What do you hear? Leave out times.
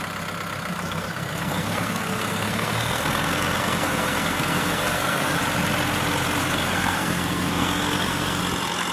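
Kubota M6040SU tractor's diesel engine running steadily while pulling a disc plough through wet paddy mud.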